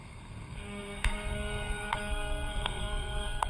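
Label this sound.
buzzing hum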